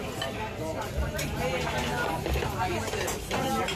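A few short clinks of dishes and utensils over the background chatter of a busy restaurant.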